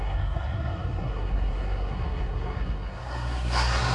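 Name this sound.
boat engine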